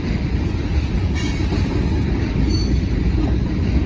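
Freight train of open-top trash cars rolling past: a steady low rumble of steel wheels on the rails, with a sharp click about one and a half seconds in and a short faint high squeal near three seconds. The wheels run smoothly, with little flat-spot pounding.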